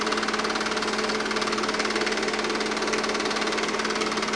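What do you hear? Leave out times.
8mm film projector running: a steady mechanical hum and rattle of the motor and film transport.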